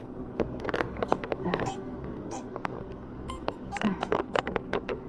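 A dog chewing a yellow rubber squeaky toy. It comes in bursts of quick, short squeaks and clicks as its jaws bite down again and again.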